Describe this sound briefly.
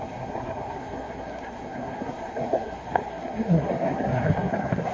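Scuba diver breathing through a regulator underwater: a short hiss on each inhale and a longer bubbling rush of exhaled air.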